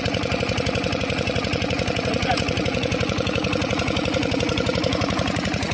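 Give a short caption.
Single-cylinder stationary diesel engine running steadily, with a fast, even knocking beat.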